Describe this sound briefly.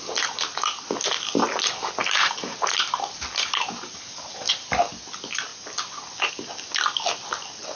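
Two people biting, tearing and chewing fried pooris: a dense run of crisp crackling clicks.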